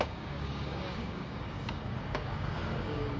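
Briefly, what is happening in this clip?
Sharp single clicks of play at a xiangqi board, as plastic pieces are set down on the wooden board and the chess clock is pressed.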